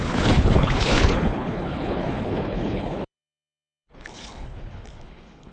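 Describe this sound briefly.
A sea wave surging in and washing over the camera.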